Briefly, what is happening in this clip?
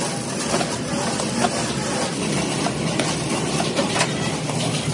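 Stick (arc) welding on steel: the electrode's arc crackles and sizzles steadily while a bracket is welded onto a compressor tank.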